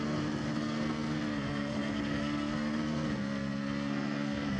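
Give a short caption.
Aprilia sport bike's engine running hard on a track lap, heard from on board with wind rush over the bike.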